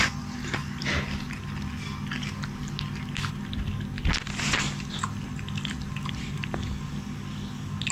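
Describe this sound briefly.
A cat chewing chunks of cooked meat from a plastic dish: faint, irregular chewing and smacking clicks.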